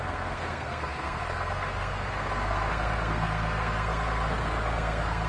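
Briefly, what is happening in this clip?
Large diesel wheel loader's engine running.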